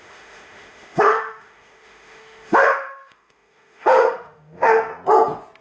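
German Shepherd barking in sharp single barks: one about a second in, another about a second and a half later, then a quick run of three near the end. These are wary alarm barks at a stuffed toy tiger the dog takes for an intruder.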